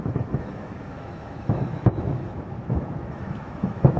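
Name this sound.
fireworks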